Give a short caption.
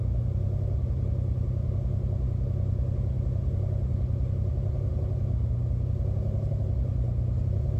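Lamborghini Countach 5000 Quattrovalvole V12 starting up, heard from behind its quad exhaust tips.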